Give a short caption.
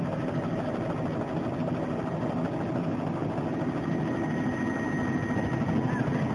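Bell 206 JetRanger helicopter in flight, heard from inside the cabin: the turboshaft engine and rotor make a loud, steady drone with a faint thin whine over it.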